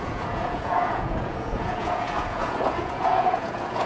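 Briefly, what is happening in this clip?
A manual wheelchair being pushed over tiled paving, rattling as it rolls.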